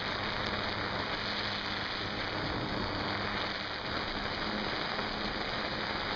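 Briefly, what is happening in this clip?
RC airplane in flight, heard from a camera taped to its airframe: a steady rush of wind over the microphone, with a faint steady hum from the motor and propeller underneath.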